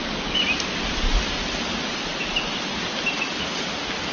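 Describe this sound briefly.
Steady rustling of grass and leafy undergrowth, with small birds chirping repeatedly throughout.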